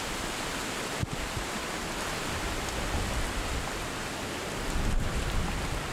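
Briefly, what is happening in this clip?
Steady hurricane rain falling through trees.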